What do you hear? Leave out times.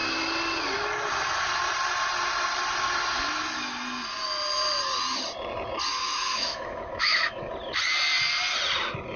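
Huina RC excavator's electric motors and gearboxes whining as the boom, arm and bucket move, the pitch gliding up and down as each motor starts and stops.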